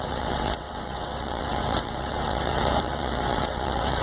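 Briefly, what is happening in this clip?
Stick (arc) welding on steel: the arc crackling and hissing steadily as reinforcing beads are run on a log splitter blade, over a steady low engine hum. The sound changes abruptly a few times.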